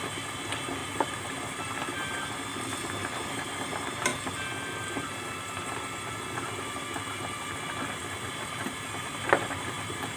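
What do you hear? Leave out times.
Water at a rolling boil in a stainless steel pot, with a steady bubbling hiss.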